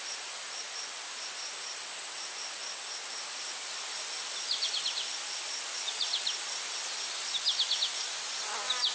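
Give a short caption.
Insects in chorus.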